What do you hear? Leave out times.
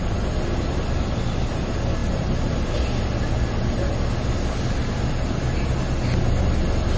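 Steady low rumble of a car heard from inside the cabin as it idles and creeps forward in a drive-thru line.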